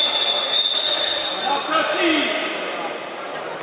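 Referee's whistle blown in one long, steady high blast that stops about two seconds in, signalling the stoppage for a foul, over the murmur of a crowd in an indoor sports hall.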